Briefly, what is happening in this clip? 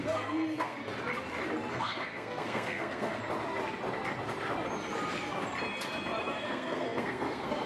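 Big Bass Wheel arcade game's prize wheel spinning and coming to a stop, with a run of clicking, under the loud steady din of a busy arcade with voices.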